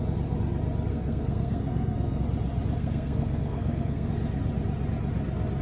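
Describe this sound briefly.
Twin-turbo LS V8 idling steadily in a first-generation Chevrolet Camaro on its first startup after the engine swap. It runs unmuffled, its exhaust leaving through open pipes that stand straight up from the turbochargers.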